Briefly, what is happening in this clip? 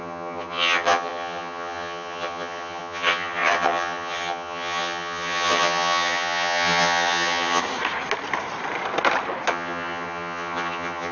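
Skateboard wheels rolling over asphalt, broken by sharp wooden clacks of the board popping and landing during tricks.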